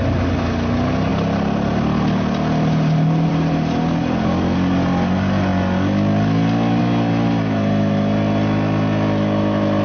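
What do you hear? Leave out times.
Side-by-side UTV engine running under varying throttle, its pitch rising and falling several times as it speeds up and eases off over rough trail.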